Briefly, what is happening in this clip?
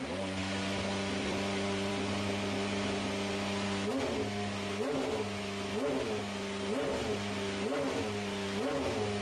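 Toyota TS040 Hybrid's V8 engine running while the car stands still.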